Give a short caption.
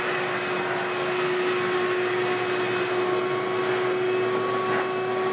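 Ridgid WD1450 14-gallon wet/dry shop vacuum running steadily, pulling air through a carpet nozzle on its hose. A steady whine sits over the rushing of the airflow.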